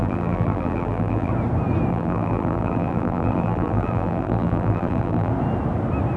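Harbour ambience: a steady low rumble of distant road traffic with a faint steady hum, and a run of short, repeated bird calls over it that thin out toward the end.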